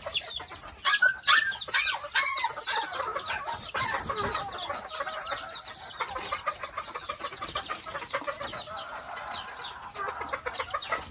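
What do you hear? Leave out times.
Flock of miniature Thai bantam chickens clucking, with many rapid high peeps and chirps going on throughout.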